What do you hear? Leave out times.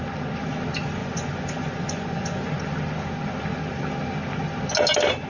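Spoon scraping and tapping in a stainless steel mixing bowl as a salad filling is spooned onto sandwich bread, with light scattered clinks over a steady background hum.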